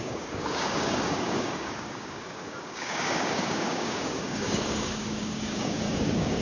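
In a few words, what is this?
ocean waves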